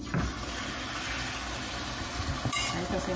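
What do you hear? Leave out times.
Spinach and tomato frying in hot oil in a nonstick skillet, a steady sizzle.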